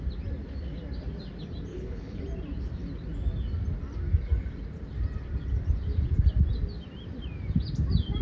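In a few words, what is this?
bird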